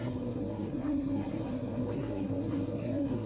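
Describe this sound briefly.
Coach bus cabin noise while driving at speed: a steady engine drone and tyre and road noise heard from inside the bus, with small rattles and ticks.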